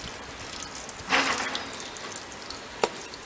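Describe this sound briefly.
Water poured from a plastic jug onto soil in a plastic planter box, a steady trickle soaking into freshly sown earth, with a few small clicks and drips along the way.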